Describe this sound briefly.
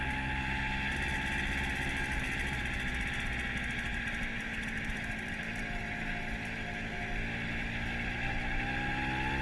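1970s Fantic TI sports moped's small two-stroke engine running as it is ridden at low speed.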